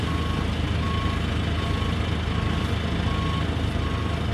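Backhoe loader's diesel engine running steadily under load while its reversing alarm beeps evenly, about once every three-quarters of a second, as it backs up pulling a locomotive off a trailer.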